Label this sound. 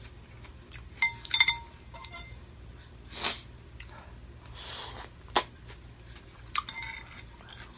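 eating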